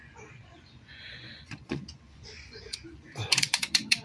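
Rotary selector dial of a Commercial Electric manual-ranging multimeter being turned by hand: a few soft clicks about two seconds in, then a quick run of clicks near the end as the switch steps through its positions. The meter has shut itself off and is being switched back on.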